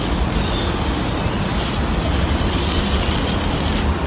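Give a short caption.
Chalk scraping across a concrete patio in long sweeps, heard as patches of hiss that come and go, with a few small knocks, over a steady low rumble.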